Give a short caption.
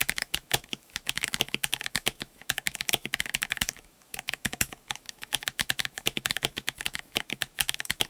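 Fast, continuous typing on a KBD67 Lite R2 mechanical keyboard fitted with Blueberry Lemon frankenswitches and MT3 Dasher keycaps. The switches are heavy, tactile and non-clicky but snappy: Outemu Silent Lemon housings with Outemu Blue stems, click jackets and two-stage 62 g springs. The keystrokes run densely.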